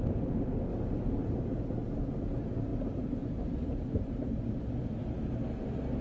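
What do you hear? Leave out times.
Steady engine and road rumble of a moving car, heard inside its cabin.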